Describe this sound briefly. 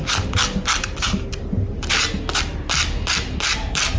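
Crunching of crisp deep-fried potato sticks.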